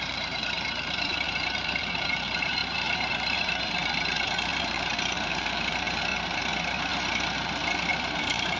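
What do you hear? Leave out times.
New Holland 3220 tractor's diesel engine running steadily under load while the Shaktiman rotavator behind it churns dry soil, a dense continuous working sound with a steady high whine over it.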